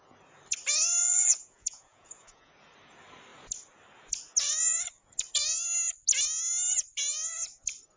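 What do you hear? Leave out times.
Pygmy marmoset calling again and again.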